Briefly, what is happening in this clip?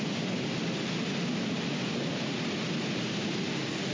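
Waterfall pouring.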